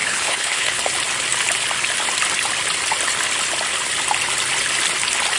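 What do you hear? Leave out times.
Water running steadily over a waterfall: an even rushing with many small splashes.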